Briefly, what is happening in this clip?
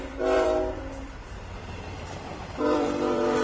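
Norfolk Southern diesel locomotive's air horn sounding a long blast, a short blast.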